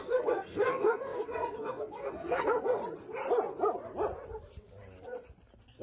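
Dogs giving a rapid run of short, high-pitched calls that rise and fall, two or three a second, dying down near the end.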